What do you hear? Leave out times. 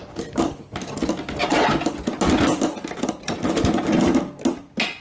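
Plastic clicking, rattling and scraping as the latch clips of an Aquael Ultramax canister filter are flipped open and its head is worked loose and lifted off the canister.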